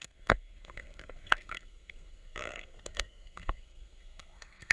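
Irregular knocks and clicks, a few sharp ones among softer taps. There is a short raspy sound just past the middle.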